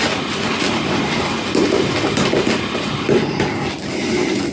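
A two-band Manchurian badger shaving brush scrubbing tallow lather over the face: a steady, wet, bristly rubbing with a few sharp clicks.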